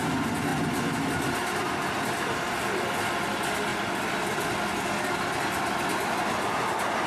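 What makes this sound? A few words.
car engine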